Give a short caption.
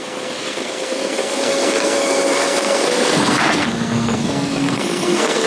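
Motorcycle running at road speed with wind rushing over the microphone.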